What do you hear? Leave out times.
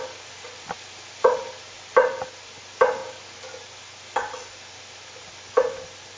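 Chef's knife dicing Roma tomatoes on an end-grain wooden cutting board.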